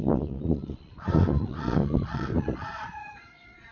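White-cheeked turaco calling: a loud run of rapid, guttural notes that swells into a few harsher, honking notes about a second in, then trails off into fainter drawn-out notes near the end.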